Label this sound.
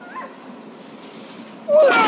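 human yell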